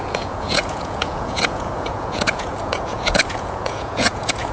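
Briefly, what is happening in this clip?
A knife blade scraping and shaving bark off a wooden stick in short, sharp strokes, about ten of them, unevenly spaced.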